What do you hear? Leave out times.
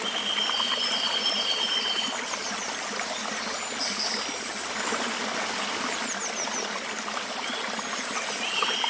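Small creek water rushing and splashing steadily down a short cascade over mossy rocks.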